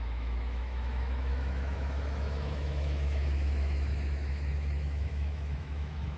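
Two coupled SA132 diesel railcars pulling away from a station, their diesel engines running under power with a deep, steady drone as the train moves past close by.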